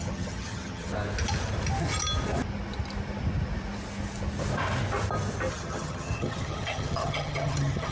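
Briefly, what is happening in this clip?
Cylinder liner being worked loose and pulled out of a diesel engine block.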